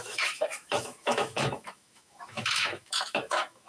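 Irregular clicks and knocks of a plastic-cased e-bike battery being worked loose and slid off its mount behind the seat tube.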